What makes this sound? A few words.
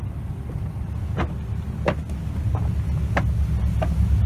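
ship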